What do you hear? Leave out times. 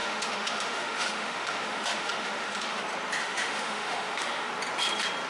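Irregular clicks, taps and rubbing as a Lifepak 20 defibrillator's circuit board and sheet-metal shield are handled and fitted together, in clusters with pauses between, over a steady low hum.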